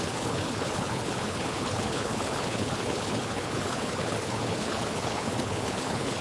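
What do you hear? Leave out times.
Small waterfall on a stream pouring over rocks into a frothing pool: a steady, unbroken rush of water.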